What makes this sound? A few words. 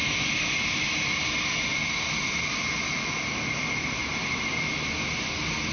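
band saw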